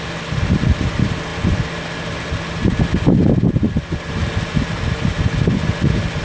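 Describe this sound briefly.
A vehicle engine idles with a steady hum. Irregular gusts of wind buffet the microphone with low rumbles.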